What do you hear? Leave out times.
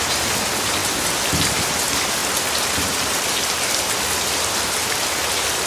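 Steady rain falling, an even hiss.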